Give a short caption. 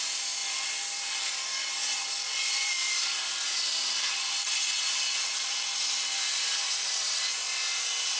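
Circular saw running through a continuous cut: a steady, hissy whine.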